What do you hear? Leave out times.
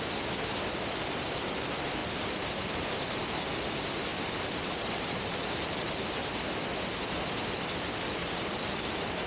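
Waterfall plunging into a rock pool: a loud, steady rush of falling water that never changes.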